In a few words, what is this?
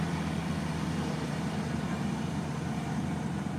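tractor engine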